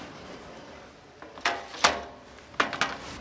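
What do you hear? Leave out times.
Stacked plastic nursery trays knocking and clattering as they are carried and handled.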